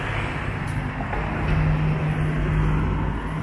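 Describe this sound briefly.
Motor vehicle engine running with outdoor traffic noise.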